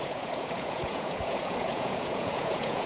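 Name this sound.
creek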